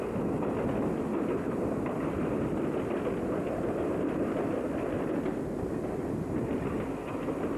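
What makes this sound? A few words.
train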